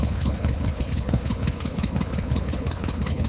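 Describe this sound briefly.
A few light clicks as the miniature tractor's crank handle is turned.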